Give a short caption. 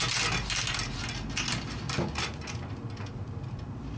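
Handling noise as a home-made beam antenna's wooden boom and metal rod elements are moved and fitted together on paving slabs.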